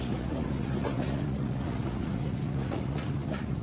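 Passenger train coaches running at speed: a steady low rumble with the wheels clacking over rail joints a few times.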